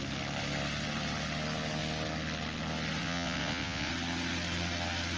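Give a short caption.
Embraer EMB-720D Minuano (Piper PA-32 Cherokee Six) taxiing on grass, heard from outside: a steady drone of its six-cylinder piston engine and propeller.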